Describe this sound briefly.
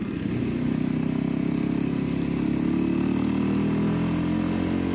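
Voge motorcycle engine running on the move, heard from the rider's seat.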